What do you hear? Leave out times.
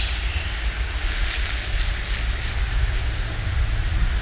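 Woodland ambience: birds chirping here and there over a low steady rumble.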